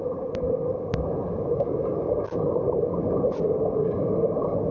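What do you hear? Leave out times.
Muffled underwater pool noise picked up by a submerged camera.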